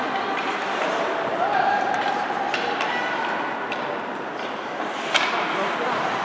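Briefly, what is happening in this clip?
Ice hockey in play in an echoing indoor rink: sticks and puck clacking, with heavy thuds of bodies and puck against the boards scattered through, over shouts from players and spectators.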